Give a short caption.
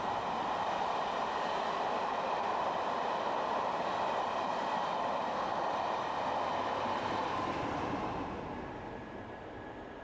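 A steam-hauled passenger train approaching and passing.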